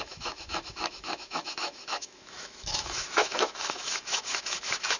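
Fast back-and-forth scrubbing on the plastic display bezel of a Keithley 2015 multimeter, about five strokes a second, with a short pause a little past one and a half seconds in. The strokes are rubbing acetone-softened paint off the plastic.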